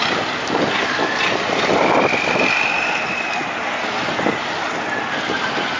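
Mixed din of many small boat engines running together on a busy waterway, with wind buffeting the microphone.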